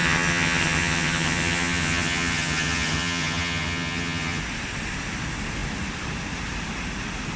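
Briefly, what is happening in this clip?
Steady rush of flowing river water.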